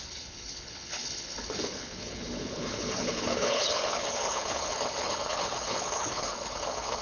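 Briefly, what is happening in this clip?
Bosch Tassimo capsule coffee machine brewing.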